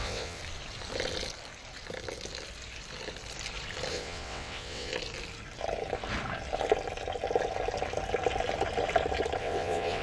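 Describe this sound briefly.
Tap water running into an enamel bowl of rice while hands swish and rub the grains to wash them.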